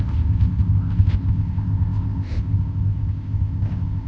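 Can-Am Maverick X3 side-by-side's turbocharged three-cylinder engine running at low, fairly steady revs while the machine crawls up a short climb, with a few scattered knocks.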